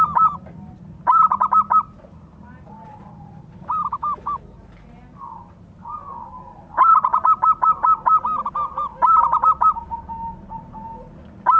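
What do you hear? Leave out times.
Zebra dove (perkutut) cooing.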